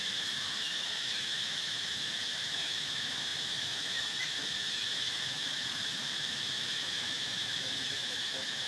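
Steady chorus of insects: an even, high-pitched drone that does not break or change.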